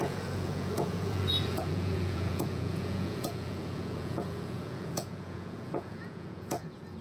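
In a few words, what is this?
cleaver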